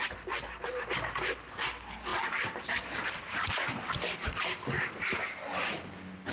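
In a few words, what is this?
whiteboard wiping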